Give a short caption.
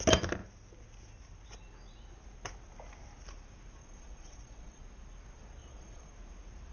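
Metal clinks and knocks from a crankcase-splitter puller and the aluminium engine cases of a Honda NSR 125 R as the engine is handled and turned upright on a bench. The clinks come singly and in short clusters.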